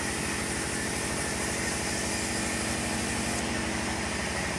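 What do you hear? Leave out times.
Large vertical band sawmill running steadily as a timber slab is fed through the blade: a dense, unbroken machine drone, with a high hiss from the cut that drops out and returns several times.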